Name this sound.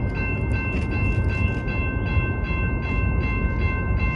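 crossing bell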